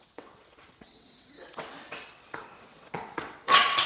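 Soft shuffling footsteps and light taps, then near the end a sudden metallic clank with a steady ringing tone as a safety squat bar is lifted off the squat rack's hooks.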